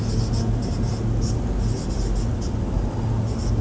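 Marker pen writing on a whiteboard: a quick series of short scratchy strokes as symbols are written out, over a steady low hum.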